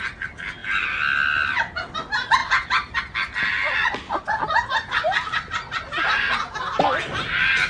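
Hens clucking and squawking repeatedly, some squawks lasting about a second, with scattered clicks and knocks.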